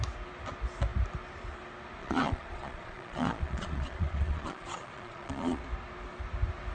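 Metal palette knife scraping and rubbing as it spreads wet white acrylic paint across a canvas board, a few short strokes about a second apart, with soft low thuds as the board shifts on the table.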